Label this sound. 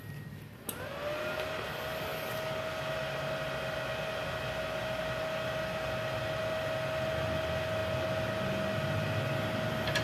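welding machine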